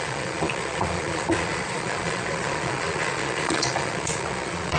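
A few light clicks and taps of an oil bottle and utensils against an iron griddle on a gas stove, as cooking oil is poured on and spread. The sharpest tap comes near the end, over a low steady hum.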